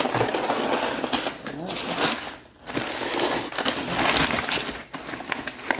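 Crumpled brown kraft packing paper crinkling and rustling as it is pulled out of a shipping box by hand, in bursts with brief pauses about two and a half seconds in and again near the end.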